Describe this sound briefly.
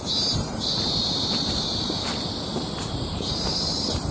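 Insects singing.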